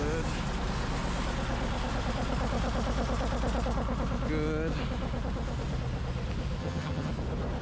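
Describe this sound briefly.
Concrete pump truck's diesel engine and pump running steadily at a constant loud level.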